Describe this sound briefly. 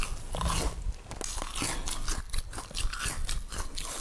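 Close-miked biting and chewing of a crusty, crumb-coated filled bun: many sharp irregular crunches and crackles from the crust, with wet chewing in between.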